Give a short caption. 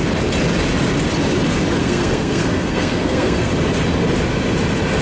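Freight cars of a passing train rolling steadily through a level crossing, wheels clattering over the rails. A Western Cullen Hayes mechanical crossing bell is ringing along with it.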